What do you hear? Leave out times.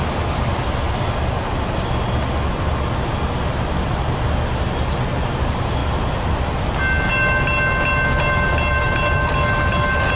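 Distant diesel freight locomotive approaching, heard as a steady low rumble.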